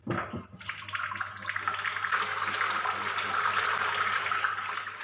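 Water streaming down from the air cooler's pads and splashing into its water tank as the newly replaced pump starts circulating. A couple of short knocks come near the start, then the splashing builds from about half a second in and settles into a steady patter.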